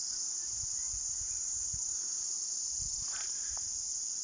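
Steady, high-pitched chorus of insects shrilling without a break, over irregular low rumbles on the microphone.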